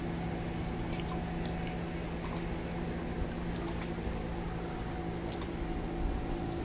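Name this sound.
background hum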